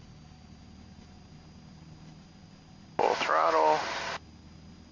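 A short burst of a voice over the aircraft's intercom/radio headset audio, switched on and off abruptly about two and a half seconds in, above a faint steady hiss.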